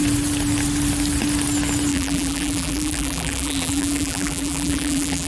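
Rain falling steadily on a puddle and wet ground, with scattered drops and one sharper drop about one and a half seconds in. Under it an indigenous flute holds one long low note, which fades out near the end.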